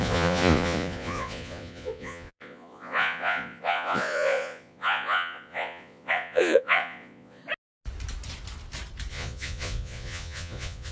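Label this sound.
dog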